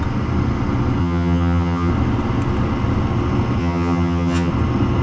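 Gas furnace's draft inducer fan motor running with a steady hum before the gas valve opens, at the pre-purge stage of the start-up sequence.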